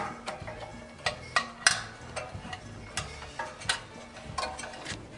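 Irregular light clicks and knocks of small metal and plastic engine parts being handled, as a new insulator block and gasket are slid onto the carburetor mounting studs of a small generator engine.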